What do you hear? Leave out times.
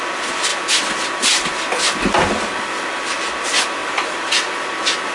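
Scattered light knocks and clicks of things being handled in a small room.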